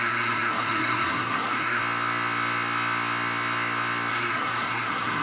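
Steady electrical hum of a running R22 air-conditioning compressor in a 2.5-ton Nordyne condensing unit, with the condenser fan disconnected. Head pressure stalls around 325 psi instead of climbing, which the tech takes for bad, leaking compressor valves.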